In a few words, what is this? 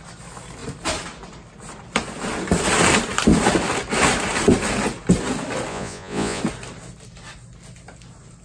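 packing material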